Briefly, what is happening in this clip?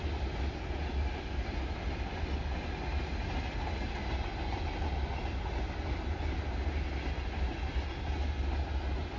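Freight train of open gondola wagons rolling past, wheels clattering over the rail joints with a steady rumble.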